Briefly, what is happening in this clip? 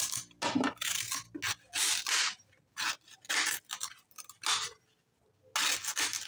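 Knife cutting unripe plantain.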